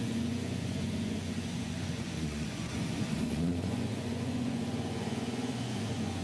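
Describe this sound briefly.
1995 Camaro Z28's modified LT1 V8, with long-tube headers and a Borla 3-inch cat-back exhaust, running at low engine speed on the dyno.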